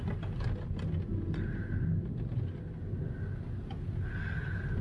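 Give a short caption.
Storm wind buffeting a phone microphone: a steady low rumble.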